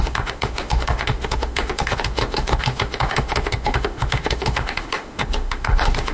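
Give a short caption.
Continuous typing on a Vortex Cypher US1 68-key mechanical keyboard with Cherry MX Silent Red switches and PBT keycaps: a rapid, steady run of muted keystrokes. The thick case still has a hollow resonance, by the reviewer's account.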